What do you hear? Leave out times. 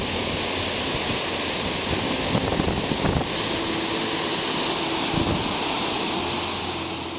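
Steady rushing outdoor noise.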